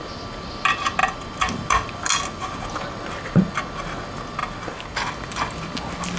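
Small steel bolts clicking and tapping against a two-piece brake rotor's hat as they are set into their holes and started by hand: a scatter of light, sharp clicks, with a short rustling scrape near the end.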